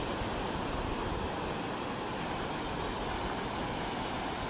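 Steady rush of ocean surf breaking on the beach.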